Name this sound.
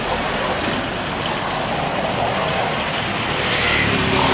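traffic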